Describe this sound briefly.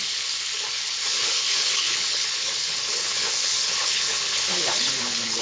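Minced garlic sizzling in hot oil in a pot.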